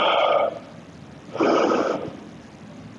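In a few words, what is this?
breathing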